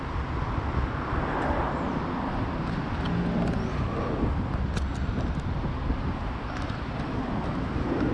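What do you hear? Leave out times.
Road traffic passing close by, heard from a moving bicycle, over a steady low rumble of wind on the microphone.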